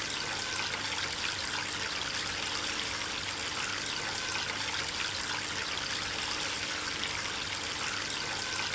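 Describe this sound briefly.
Water trickling and splashing steadily as it spills from tier to tier of a Peaktop 201601PT polyresin stacked-stone four-tier bowl fountain.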